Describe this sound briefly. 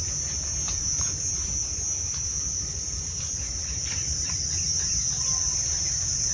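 Steady high-pitched insect chorus over a low background rumble, with a few faint clicks.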